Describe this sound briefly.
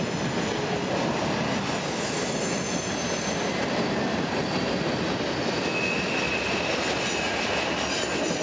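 A long, slow-moving CN freight train's cars rolling past close by: steady rumble of steel wheels on rail.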